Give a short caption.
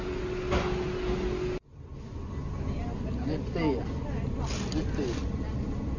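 Market indoor ambience.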